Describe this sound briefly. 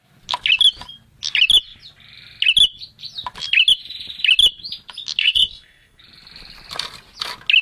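Ashy tailorbird (prenjak merah) calling: repeated sharp chirps in quick bursts, mixed with runs of dry clicking notes, with a couple of short pauses.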